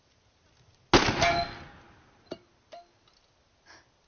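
A single revolver shot about a second in, with a ringing tail, followed by two short metallic clinks.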